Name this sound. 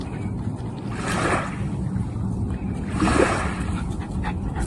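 waves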